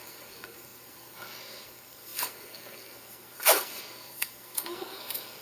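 Blue painter's tape being pulled off the roll and handled: a few short rips and rustles, the loudest a little under three and a half seconds in.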